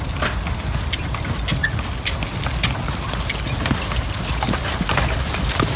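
Hoofbeats of a pair of carriage horses trotting on grass: soft, irregular clops and clicks over a low rumble.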